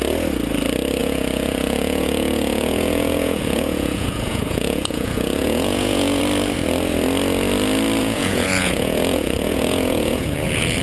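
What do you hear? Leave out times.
Honda XR500's four-stroke single-cylinder engine, heard from the rider's helmet, pulling and revving up and down repeatedly as the bike is ridden hard around a dirt motocross track.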